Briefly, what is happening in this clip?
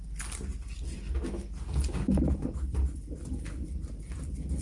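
Irregular workbench handling noise: rustling, scraping and light clicks of parts and materials being handled.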